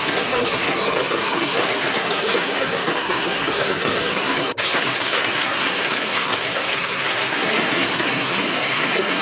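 Heavy hail falling, a dense, steady clatter of hailstones striking a skylight and the garden, with a brief break a little before the middle.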